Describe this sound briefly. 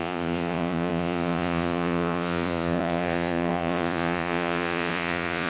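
A pack of dirt-track stock car engines running together, their pitch rising and falling in overlapping sweeps as the cars go through the turns and down the straights.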